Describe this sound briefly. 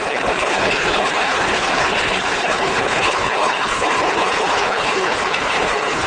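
Electric train running over the rails with a clickety-clack of wheels on rail joints, gradually fading.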